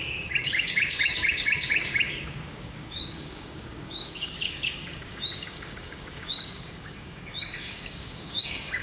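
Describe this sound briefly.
Nightingale singing.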